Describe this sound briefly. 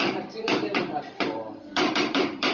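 Mallet tapping a large ceramic wall tile to bed it into a thick sand-and-cement mortar bed: about a dozen sharp taps in irregular runs.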